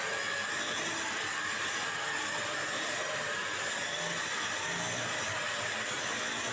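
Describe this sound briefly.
WLtoys V333 quadcopter's electric motors and propellers revving up and down several times.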